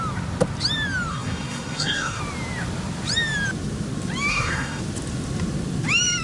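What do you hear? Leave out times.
Newborn kitten, eyes still closed, crying over and over.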